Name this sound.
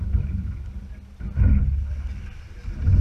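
boat hull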